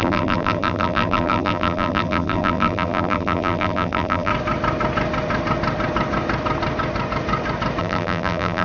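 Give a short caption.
National 2DM two-cylinder marine diesel engine running steadily at low revs with an even knocking beat.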